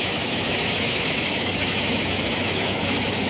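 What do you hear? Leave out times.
Candy production line machinery running with a steady mechanical noise.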